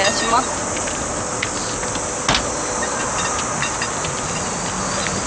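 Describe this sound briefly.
Steady high-pitched drone of insects.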